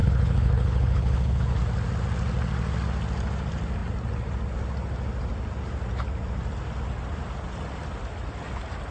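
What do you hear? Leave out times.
Wind rumbling on the microphone over a steady wash of lagoon water.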